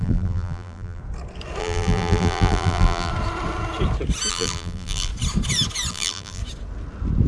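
Electric motor and gearbox of a 1/10-scale RC crawler, an Axial SCX10 III Ford Raptor, whining steadily for about two seconds as it crawls over sand. After that, a bird gives a quick run of chirps. Wind rumbles on the microphone throughout.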